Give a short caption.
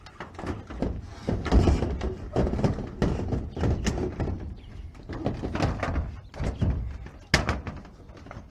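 Irregular knocks, thuds and scrapes of aluminium-framed solar panels and tools being handled and shifted on a corrugated metal roof.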